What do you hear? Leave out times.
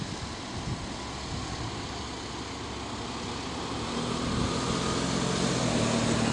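Road traffic.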